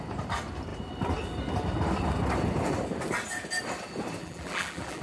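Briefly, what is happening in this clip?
Low-floor tram rolling slowly past at close range over curved track and pointwork.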